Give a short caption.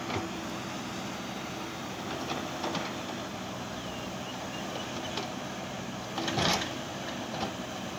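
JCB backhoe loader's diesel engine running steadily under load as the backhoe digs, with scattered knocks and clanks.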